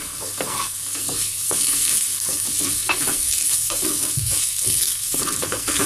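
Rice and vermicelli sizzling in hot oil in a stainless steel pot, stirred and scraped with a wooden spoon: the grains toasting in the oil for pilaf.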